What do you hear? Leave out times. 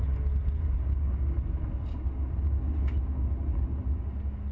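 A race car's engine and road noise at speed on a circuit, heard from inside the car as a heavy low rumble.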